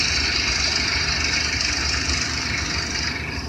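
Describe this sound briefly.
Backhoe loader engine sound running steadily, played back through a small speaker, so it comes out thin and hissy with little low end.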